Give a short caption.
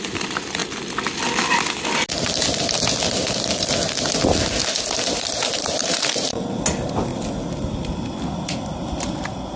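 Food sizzling and crackling in a frying pan on a propane camp stove, with a spatula scraping and clicking against the pan.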